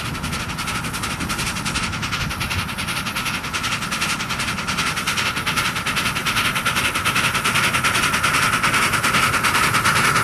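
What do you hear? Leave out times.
A 5-inch-gauge live-steam model of a German class 50 (Br 50) steam locomotive running under steam, its exhaust chuffing in a rapid, steady beat.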